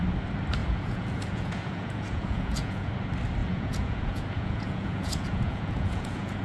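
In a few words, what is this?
room noise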